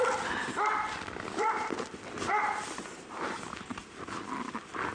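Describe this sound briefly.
A dog yapping repeatedly.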